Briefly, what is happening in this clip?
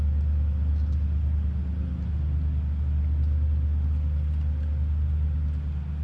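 Steady low mechanical rumble, like a motor or engine running, with a faint steady higher tone over it and a few faint clicks.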